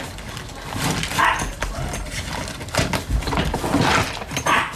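A dog giving a few short barks and whines, with a sharp knock about three seconds in.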